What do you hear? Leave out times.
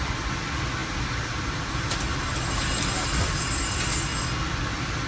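Steady low rumble inside an Amtrak Northeast Regional passenger car standing at a station platform.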